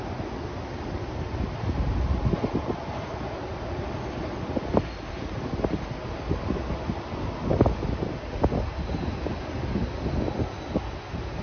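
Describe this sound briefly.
Wind rumbling on the microphone in uneven gusts.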